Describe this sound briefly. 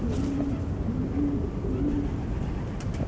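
A feral pigeon cooing repeatedly.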